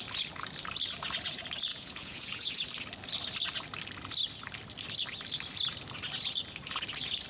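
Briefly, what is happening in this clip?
A group of house sparrows chirping continuously, many short, quick chirps overlapping.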